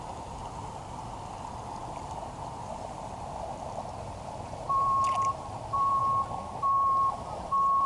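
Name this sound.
reversing alarm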